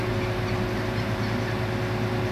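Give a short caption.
Steady hum of a tree-removal crane truck's engine and hydraulics working the boom and grapple, holding several steady tones.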